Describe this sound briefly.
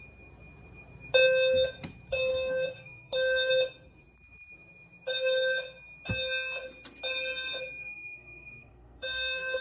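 Fire alarm sounders going off in the temporal-3 evacuation pattern: three short pitched blasts, a pause, repeated. The system is in alarm from a smoke detector set off with test smoke.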